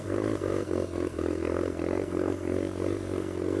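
Sinnis Apache 125's single-cylinder engine with a D.E.P aftermarket exhaust, held under throttle in a steady, slightly wavering note as the rear tyre spins and slides in loose sand.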